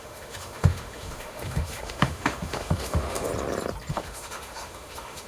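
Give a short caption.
Pet drinking fountain trickling and dripping steadily.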